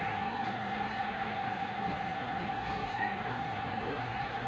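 Steady machine noise: a constant whir with a single unwavering high-pitched whine running through it.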